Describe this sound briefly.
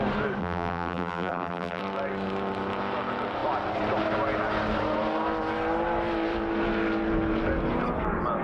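Historic racing car engines running hard on the circuit, several cars passing one after another, their engine pitch rising and falling as they go by.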